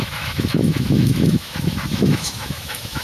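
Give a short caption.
A team of sled dogs running in harness, pulling a sled over snow, with irregular low pulses of sound from the running dogs.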